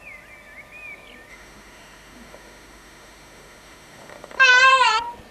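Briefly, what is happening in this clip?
Small birds chirping now and then, faint and scattered.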